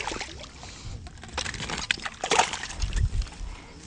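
Hooked trout splashing and sloshing at the water's edge as it is landed from the bank, with irregular clicks, knocks and rustling of handling close to the microphone.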